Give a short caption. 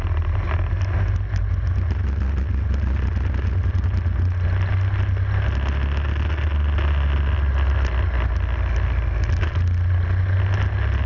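Racing kart engine running hard, heard close up from on board the kart, its revs rising and falling as it laps the circuit.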